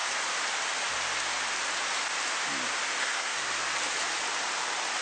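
Steady summer rain shower falling straight down, an even, unbroken hiss of rain.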